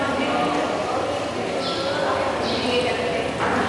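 Many overlapping voices of a gathered crowd of people, a steady mixed hum of talk with no single clear speaker.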